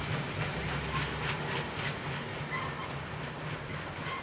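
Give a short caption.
Long freight train of cement tank wagons rolling past, its wheels clicking steadily over the rail joints with a continuous rumble.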